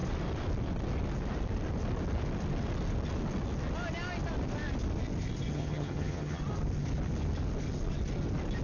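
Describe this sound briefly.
Motorboat running at speed under its outboard motor, with wind buffeting the microphone and the wake rushing, a loud, steady roar throughout.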